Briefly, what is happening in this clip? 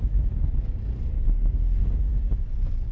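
Strong wind buffeting the microphone.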